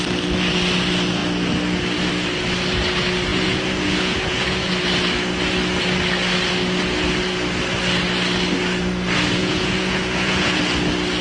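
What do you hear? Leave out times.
Motorboat under way at speed: a steady engine drone mixed with the constant rush of spray and water breaking along the hull.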